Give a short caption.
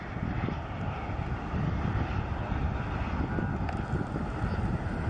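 Airliner engine noise.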